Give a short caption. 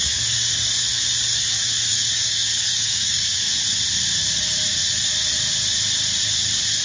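A steady, high-pitched chorus of insects droning in the trees.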